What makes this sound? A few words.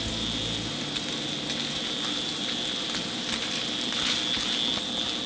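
frying food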